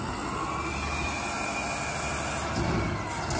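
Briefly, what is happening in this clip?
Mack front-loader garbage truck emptying a steel dumpster: the diesel engine runs steadily under a rising and falling hydraulic whine as the arms work.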